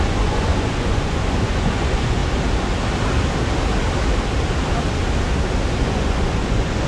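Athirappilly Falls on the Chalakudy River in heavy, muddy flood flow: a loud, steady rush of falling water with no breaks.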